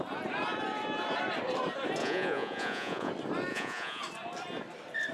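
Several voices shouting and calling at once across a rugby league field, players and onlookers yelling during a tackle and play-the-ball, with some long drawn-out calls.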